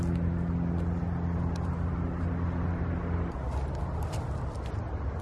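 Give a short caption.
Road traffic rumbling.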